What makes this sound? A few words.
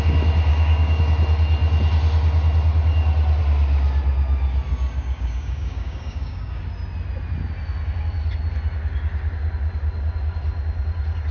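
diesel locomotive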